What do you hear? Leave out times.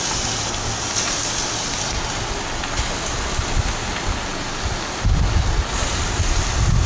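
Grated arum (kachu) sizzling in hot oil with whole spices in a steel kadai.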